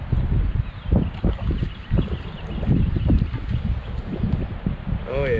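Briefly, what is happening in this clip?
Wind buffeting the microphone in uneven gusts: a loud, low rumbling that rises and falls, with occasional short knocks.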